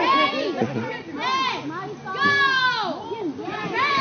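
A group of children shouting and squealing at play, with high squeals that rise and fall about half a second, a second and a half, and two and a half seconds in.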